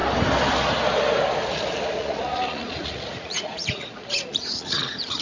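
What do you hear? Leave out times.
A car passes on the road.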